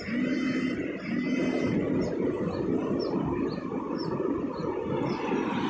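Continuous rushing of sea surf on a beach, with a steady motor hum that sounds twice in the first two seconds and small bird chirps repeating about twice a second.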